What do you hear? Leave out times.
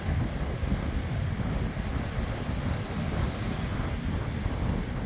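Small waves lapping and washing over a rocky, sandy shoreline, with wind on the microphone adding a steady low rumble.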